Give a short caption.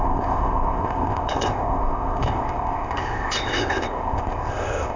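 Light metallic clinks and taps of a metal camping mug and its folding handles knocking against each other and the small gas stove's pot supports as the mug is handled, scattered irregularly over a steady rushing hiss.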